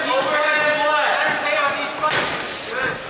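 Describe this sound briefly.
Shouting from cornermen and spectators in a large hall, in several bursts, with a few sharp thuds of strikes landing.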